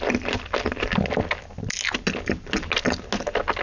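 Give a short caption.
Close-miked crunching and chewing of a cream-filled dacquoise, its crisp meringue shell crackling with each bite.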